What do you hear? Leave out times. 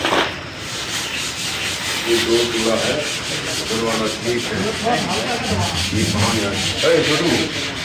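Plastic wrapping and a cardboard box rustling and rubbing as a door closer and its parts are unpacked by hand, in many small scrapes and crinkles.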